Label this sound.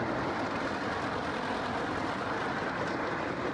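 roller coaster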